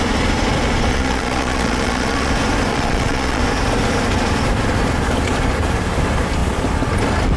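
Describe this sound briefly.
Yamaha XT 660Z Ténéré's single-cylinder engine running steadily as the motorcycle is ridden at an easy pace on a dirt road.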